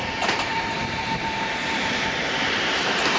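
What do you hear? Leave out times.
Newag Impuls EN79 electric multiple unit pulling away and passing: its electric drive whine rises in pitch as it accelerates.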